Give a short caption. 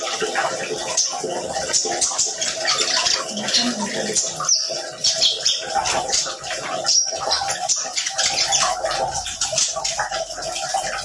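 Male Van Hasselt's sunbird (kolibri ninja) singing hard: rapid, high-pitched chattering trills, phrase after phrase with short gaps.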